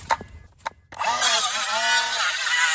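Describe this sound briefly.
Milwaukee cordless circular saw cutting into a tree stump in five or six short runs with brief pauses between them, its motor pitch dipping and recovering as the blade bites into the wood.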